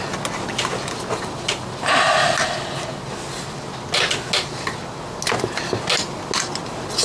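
Scattered sharp clicks and light knocks of hands fitting a wire and wooden clothes peg to the battery terminals of a battery-powered crimping tool, coming more often in the second half. A short scraping rustle comes about two seconds in.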